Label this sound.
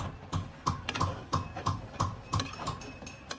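spatula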